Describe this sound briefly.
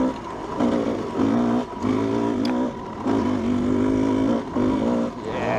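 Dirt bike engine revving up and down over and over as the throttle is worked, with several short drops where the throttle is shut off for a moment.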